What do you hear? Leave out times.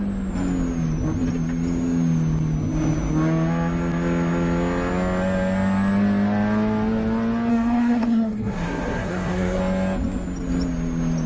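Spec Miata's four-cylinder engine heard from inside the stripped race-car cabin, pulling hard at racing speed.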